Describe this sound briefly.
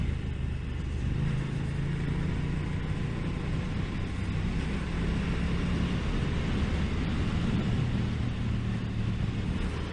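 Motorcycle engine running under way at road speed, its engine note shifting up and down with the throttle and gears, with a steady rush of wind and road noise.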